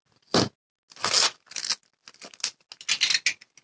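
Clear adhesive tape being handled and worked in under a linoleum edge, giving a series of short crackly rips and crinkles.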